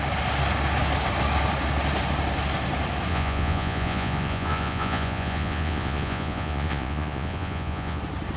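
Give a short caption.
Passenger train coaches rushing past at speed, wheels rattling over the rails.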